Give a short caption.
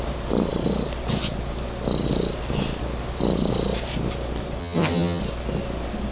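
Domestic cat purring loudly, close to the microphone.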